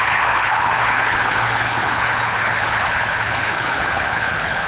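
Steady hiss with a low hum underneath; the hum stops about three and a half seconds in.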